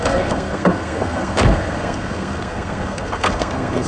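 Two knocks about three-quarters of a second apart, the second and louder a heavy thud like a car door being shut, over a steady low hum and faint background voices.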